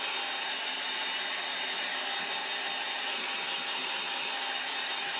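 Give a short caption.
Handheld hair dryer running steadily, blowing on wet watercolour paper: an even rush of air with a steady motor whine through it.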